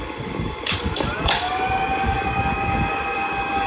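A 16-FET electrofishing inverter switching on: three sharp clicks about a second in, then a steady whine of several high tones as it runs, quieter than a fan.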